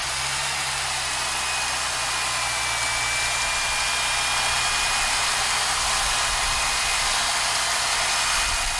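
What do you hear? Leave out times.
Supercharged 3.8-litre V6 of a 1989 Ford Thunderbird Super Coupe idling steadily just after being started, heard close up over the open engine bay.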